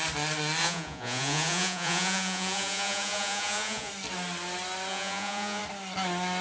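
Opel Astra rally car's engine accelerating hard away through the gears. The note climbs and then drops at each upshift, three times.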